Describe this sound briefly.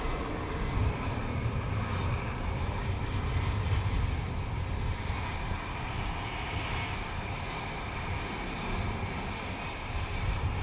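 F/A-18E/F Super Hornet jet engines running at full power on a steam catapult.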